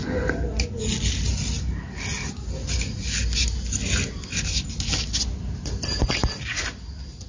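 Pencil scratching faintly as it is drawn around a bangle to trace a circle on a sparkle sheet, with a brief louder rustle about five and a half seconds in.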